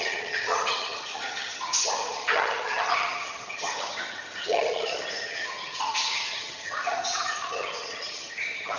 Short soundscape of an underground mine. Rain into the tunnel and reverb.